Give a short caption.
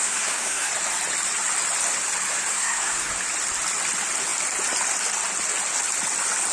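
Rainwater running steadily along an open stone drainage gutter: a continuous rush of flowing water, with rain falling.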